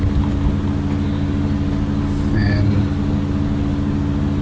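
Steady low hum made of several even tones, with a few computer keyboard keystrokes in the first second.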